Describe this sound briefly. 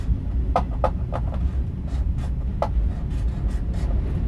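Freight train of autorack cars rolling past.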